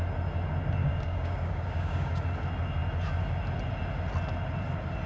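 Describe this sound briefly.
Freight train rolling by with a steady low rumble.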